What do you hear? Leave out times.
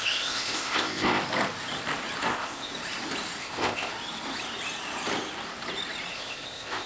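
Radio-controlled short-course off-road trucks racing on a dirt track: a steady hiss of motors and tyres, with scattered knocks and clatters.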